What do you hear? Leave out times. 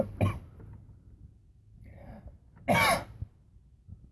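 A person coughing.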